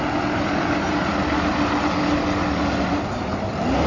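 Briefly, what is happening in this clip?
Boom truck's diesel engine running as the truck drives slowly along, a steady hum over a rushing noise.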